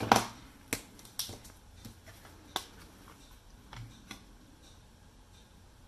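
A clear plastic set square being set down and shifted on the work surface, making scattered light taps and clicks. The strongest tap comes just under half a second in.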